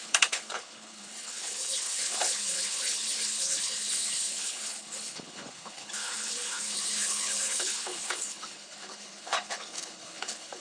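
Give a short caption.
Sharp clicks and knocks of a pneumatic nailer and wooden parts being handled.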